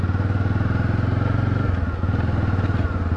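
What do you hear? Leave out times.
Motorcycle engine running steadily while riding, its note dropping and picking up again a few times.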